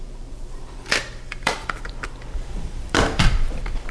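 Handling sounds from a metal watercolor palette tin and a nylon kit bag: a couple of sharp clicks, then a louder clatter of knocks with a dull thump about three seconds in.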